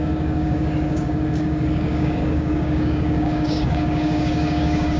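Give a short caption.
Inside a diesel railcar running at speed.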